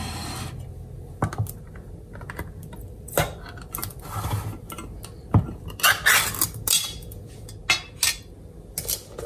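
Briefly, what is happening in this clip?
Metal spoon clinking and scraping against a tin can and a plate in irregular sharp taps as kidney beans are spooned onto vegetables and the dish is stirred.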